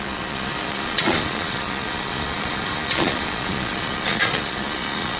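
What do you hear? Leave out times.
Powered sheet-metal striking press, its ram knocking bend lines into a galvanized square-to-round duct transition.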